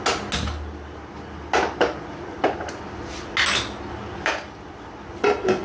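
Metal pressure cooker lid being handled and fitted onto the cooker: a run of sharp metal clinks and knocks, some in quick pairs, the last cluster coming as the lid goes on near the end.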